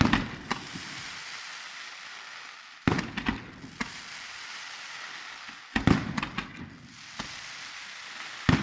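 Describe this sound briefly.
Aerial fireworks display finale.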